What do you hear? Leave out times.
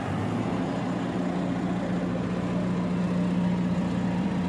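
Generator set's engine starting after the controller's start button is pressed.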